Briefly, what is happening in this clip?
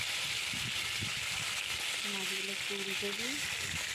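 Pieces of parshe (gold-spot mullet) fish frying in hot oil in an iron kadai: a loud, steady sizzle with crackling.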